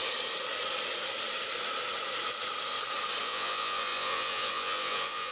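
Chopped tomatoes sizzling in hot oil in a cooking pot: a steady hiss that fades out near the end.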